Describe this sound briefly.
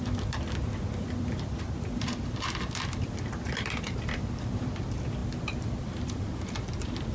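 Two cats chewing dry kibble: faint, irregular crunches and small clicks over a low hum.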